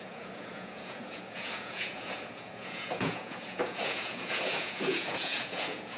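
Two boxers sparring lightly. A single sharp knock about three seconds in, then a quick run of short hissing sounds from about four seconds on, as punches are thrown.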